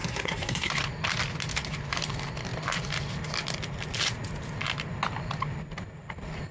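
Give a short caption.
Plastic packaging crinkling and rustling as a photocard in a clear sleeve and toploader is handled and wrapped in a grey plastic mailer bag.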